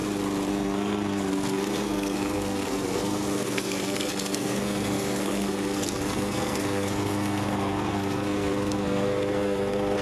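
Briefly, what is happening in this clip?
Troy-Bilt TB360 walk-behind lawn mower's small engine running steadily under load, mowing through dry leaves and grass with the side-discharge chute fitted.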